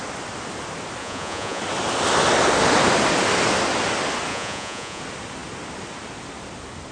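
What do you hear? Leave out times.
Ocean surf breaking on a beach: four waves each swell to a loud rush and wash out again, over a steady background hiss of the sea.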